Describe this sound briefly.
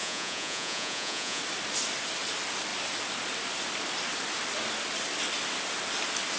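Steady rain falling: an even hiss, with a few sharper drop ticks now and then.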